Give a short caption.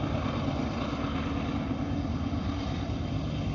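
Union Pacific diesel locomotives pulling a grain train out of a tunnel: a steady low engine rumble that slowly grows louder as they approach.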